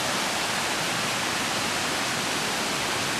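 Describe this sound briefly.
Rushing water from a woodland stream with a small waterfall: a steady, even hiss that does not change.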